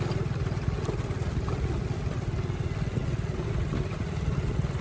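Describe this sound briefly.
Small motorcycle engine running steadily at an even riding speed, a low, evenly pulsing drone.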